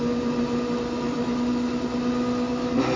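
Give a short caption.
Honda CB400 Super Bol d'Or's 400 cc inline-four engine at high revs under in-gear acceleration runs.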